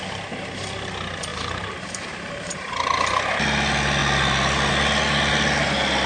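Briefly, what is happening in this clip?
Kubota M6040SU tractor's diesel engine running under load as it churns through a flooded rice paddy with a rotary tiller.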